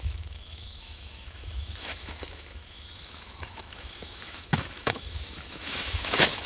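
Digging bamboo shoots out of the forest floor: a few scattered knocks, then a brief rustling scrape near the end with one sharp knock in it.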